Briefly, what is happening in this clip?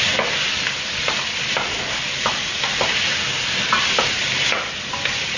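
Cubed pumpkin and onion sizzling in a stainless steel pot while a wooden spoon stirs them, with light knocks and scrapes of the spoon against the pot.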